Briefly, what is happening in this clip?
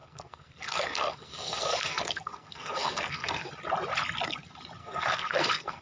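Shallow seawater sloshing and splashing in irregular bursts as someone wades through it, with quieter pauses between the steps.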